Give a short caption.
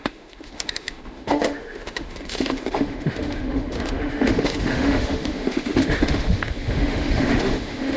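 Mountain bike riding fast down a dirt forest trail, heard from a camera on the bike or rider: tyres rolling over dirt, wind on the microphone, and frequent rattling knocks from the bike over bumps. A steady buzzing note runs underneath and drops out briefly a few times.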